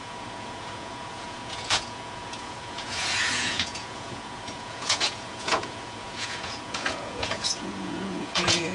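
Paper-crafting handling noises on a work table: a sharp tap about two seconds in, a sheet of patterned cardstock sliding and rustling for under a second, then scattered light taps and clicks as papers and tools are set down.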